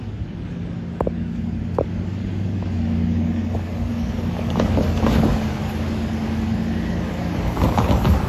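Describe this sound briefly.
Road traffic: several cars pass one after another, each swelling up and fading, over a steady low engine drone.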